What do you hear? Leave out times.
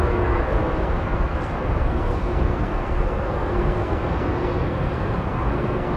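Boeing 747-400 Combi's four General Electric CF6 turbofans running at taxi idle: a steady low rumble with a constant droning tone as the jet rolls slowly onto its stand.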